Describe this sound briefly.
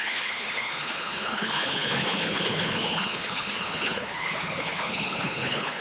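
Electric drive motor of a 1:10-scale radio-controlled toy Lamborghini Murciélago whining as the car is driven about, its pitch rising and falling with the throttle.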